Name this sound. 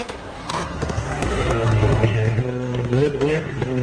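snowmobile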